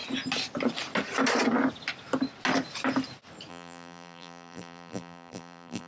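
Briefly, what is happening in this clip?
Rustling and knocking as a plastic garden chair is shifted on stone paving, with one sharp knock.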